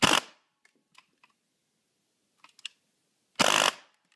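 Airsoft electric gun with a dual sector gear (DSG) gearbox firing two short full-auto bursts into a chronograph, about three seconds apart, with faint clicks between. The gun is not feeding every BB.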